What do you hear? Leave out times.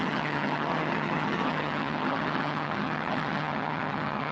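Street traffic noise.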